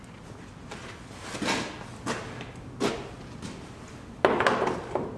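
Paper towel rustling and crinkling as it is folded in the hands, in several short bursts. The loudest and longest comes about four seconds in.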